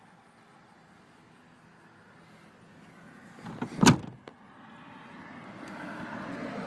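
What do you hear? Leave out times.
Knocks from the interior of a pickup cab being handled.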